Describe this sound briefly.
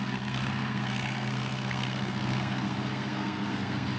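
Farmall H tractor's four-cylinder engine running steadily under load while mowing, a constant low hum with no change in speed.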